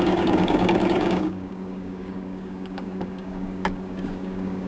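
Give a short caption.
Old electric sewing machine running at full speed, stitching steadily.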